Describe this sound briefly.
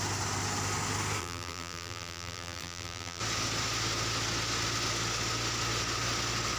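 Belt-driven wheat thresher running steadily at high speed off a Ghazi tractor.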